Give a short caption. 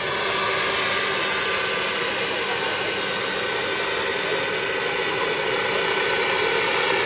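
Turbine engine and rotor of a radio-controlled scale Mi-24 Hind helicopter running: a steady whine over rushing rotor noise.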